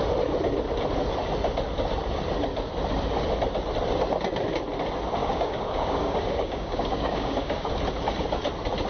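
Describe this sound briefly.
Passenger coaches of a train running past close by: a continuous rumble and clatter of wheels on the rails.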